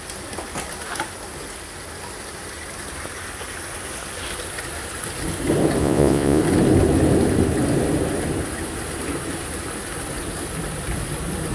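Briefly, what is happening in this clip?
Rolling thunder over steady rain.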